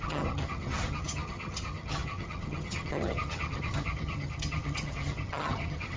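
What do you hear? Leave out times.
Golden retriever panting steadily over a constant low hum.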